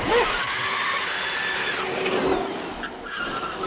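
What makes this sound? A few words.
drift kart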